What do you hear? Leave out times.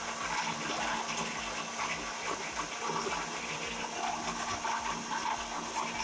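Countertop electric blender running steadily, crushing ice into a frozen slush.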